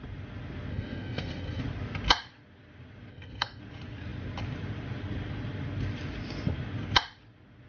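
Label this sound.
knife chopping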